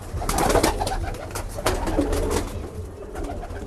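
Domestic pigeons cooing softly, with a few sharp clicks scattered through the first half.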